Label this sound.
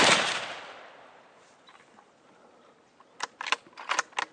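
gunshot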